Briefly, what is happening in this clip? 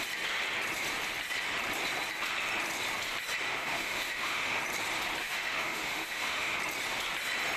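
POP jali (wire mesh) making machine running, a steady, rapid metallic clatter.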